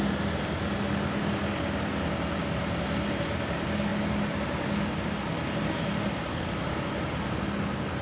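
A steady engine hum, idling and unchanging, over a constant wash of city traffic noise.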